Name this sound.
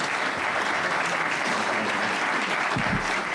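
audience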